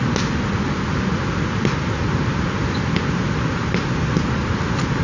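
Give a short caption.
Campfire crackling: about a dozen sharp pops at irregular intervals over a steady hiss.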